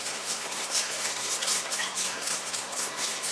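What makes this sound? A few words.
scrub brush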